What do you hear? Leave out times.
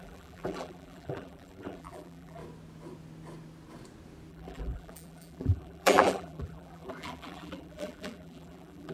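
Wooden knocks and clatter from an old log swing being handled and taken apart on a wooden workbench.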